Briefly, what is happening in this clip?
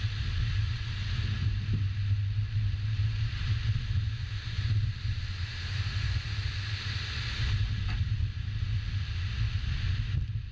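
2000 Subaru Legacy GT's naturally aspirated 2.5-litre flat-four engine running hard through a rallycross run on dirt, with tyres on the loose surface and wind buffeting a hood-mounted microphone. A low rumble stays under a hiss that eases off briefly a few times.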